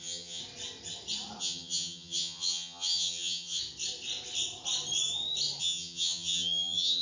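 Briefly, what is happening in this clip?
Red-whiskered bulbul nestlings begging to an oriental magpie-robin foster parent.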